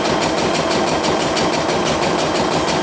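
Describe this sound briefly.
CNY E960 computerised embroidery machine stitching steadily, its needle running at an even, rapid rate as the hoop moves the fabric beneath it; the touchscreen shows a speed setting of 650.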